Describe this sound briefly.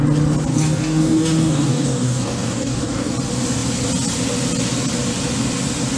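Steady mechanical hum of a running motor.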